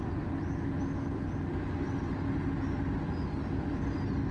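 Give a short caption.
Steady low rumble with an even hum from a large cruise ship's engines and machinery as it moves slowly past close by.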